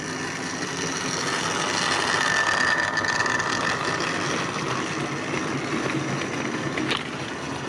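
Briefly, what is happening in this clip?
Tri-ang model train running on the layout: the steady high whine of the locomotive's electric motor with the rattle of wheels on track.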